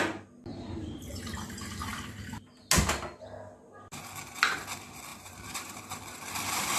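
Kitchen sounds of tea being made: water running with a hiss that grows louder in the second half, and two sharp knocks of utensils, about half a second and two and a half seconds in.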